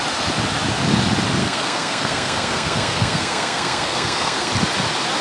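Mountain stream rushing over rocks in a steady wash of water noise, with a brief low rumble about half a second in.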